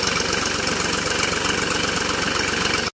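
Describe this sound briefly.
Tractor engine running steadily while it drives an orchard sprayer, with a constant hiss over the engine note.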